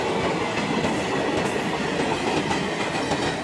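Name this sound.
passenger train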